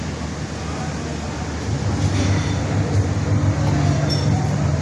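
Steady low machine hum over a noisy background din, louder from about two seconds in.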